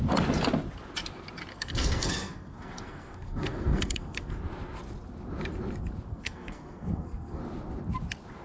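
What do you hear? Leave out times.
Pliers working a cast-aluminum handle off a brass hose-bib valve: scattered metal clicks and knocks of handling.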